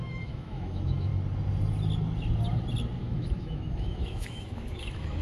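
Wind buffeting the microphone as a low rumble, with faint bird chirps now and then.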